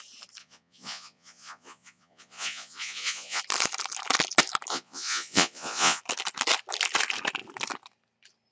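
Foil wrapper of a Clear Vision football trading-card pack crinkling and tearing as it is opened by hand: a dense run of crackles that stops about a second before the end.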